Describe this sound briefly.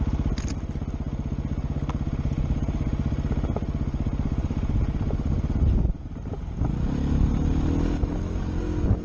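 Dirt bike engine running under the rider at a steady pitch.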